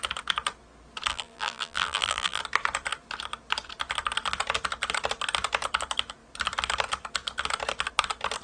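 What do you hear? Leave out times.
Continuous fast typing on a Logitech K835 TKL mechanical keyboard with TTC Red linear switches and OEM-profile ABS keycaps: a dense, crisp clacking of keystrokes with a few brief pauses. There is little spring ping or hollow case ring, but the keystrokes are somewhat noisier than Cherry Red switches.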